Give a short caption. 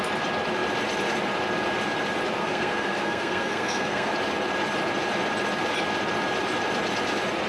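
Horizontal milling machine running: a steady mechanical rattle and hum from its drive, gears and arbor-mounted cutter.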